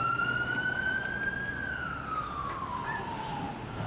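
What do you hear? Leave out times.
Steel wheels of a TTC Flexity Outlook streetcar squealing on a tight curve.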